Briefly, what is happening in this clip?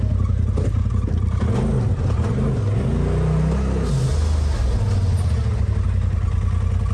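Polaris RZR side-by-side's engine running at low revs.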